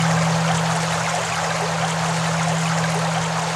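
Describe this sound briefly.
Steady rushing noise, like flowing water.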